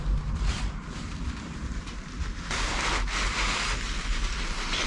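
Paper towel rustling and crumpling in gloved hands as the removed timing chain tensioner is wiped, louder from a little past halfway.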